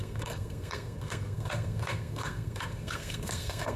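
Paper planner pages being pressed onto the disc rings of a disc-bound Happy Planner, each hole snapping onto a disc with a sharp click, about ten clicks in a steady run of two or three a second.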